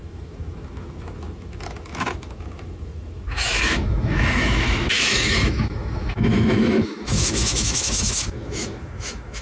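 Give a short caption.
Soft chalk pastel sticks scratching and rubbing on paper. After a quiet start come longer rubbing strokes, mixed with runs of quick, short scratchy strokes.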